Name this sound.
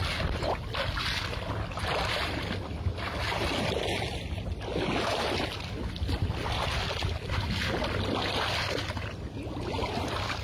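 wading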